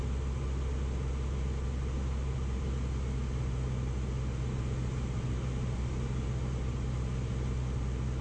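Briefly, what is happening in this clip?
Cessna's single piston engine and propeller droning steadily, heard from inside the cockpit on final approach.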